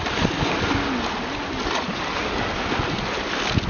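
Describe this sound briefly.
Small lake waves lapping and washing against shoreline boulders, a steady wash of water noise. Wind rumbles in gusts on the microphone.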